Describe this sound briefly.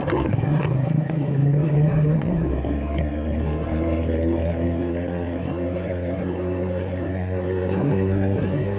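Yamaha Vega motorcycle's single-cylinder four-stroke engine running under load, pulling uphill with a heavy load of paper aboard, its note holding steady with small rises and falls in pitch.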